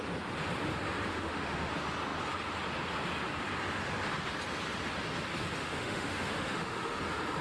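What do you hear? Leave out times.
Loaded tank cars of a freight train rolling past close by: a loud, steady rumble and clatter of steel wheels on the rails.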